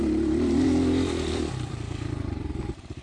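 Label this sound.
engine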